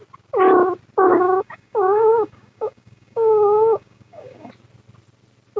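A cat meowing over and over: about six short calls, each rising and falling in pitch, over a low steady purr.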